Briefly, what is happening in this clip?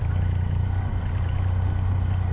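2022 Honda Grom's single-cylinder 125 cc engine running on the move, its pitch rising and falling as it revs up and eases off.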